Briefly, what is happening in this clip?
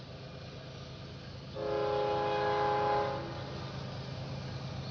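Freight locomotive air horn sounding the grade-crossing signal, two long blasts, one short and one long, as the train approaches.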